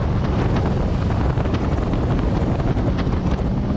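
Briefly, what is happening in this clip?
Jet boat under way: a steady engine and rushing water mixed with wind noise on the microphone.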